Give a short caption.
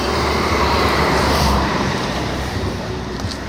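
A motor vehicle passing along the street.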